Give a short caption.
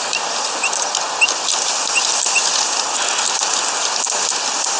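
Small birds at a feeder: irregular quick clicks and taps of pecking.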